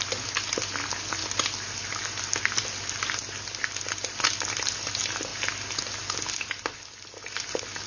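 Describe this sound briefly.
Fried eggs sizzling in hot oil in a frying pan: a steady hiss with frequent, irregular crackles and pops.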